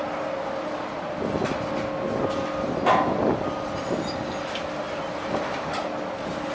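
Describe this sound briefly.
Liebherr grapple material handlers working a pile of scrap metal: a steady machinery hum.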